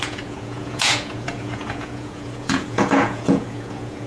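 Plastic clicks from a Lenovo G50-40 laptop's battery latch being slid over and the battery popping up and being lifted out: one sharp click about a second in, then a few lighter clicks and knocks near the end.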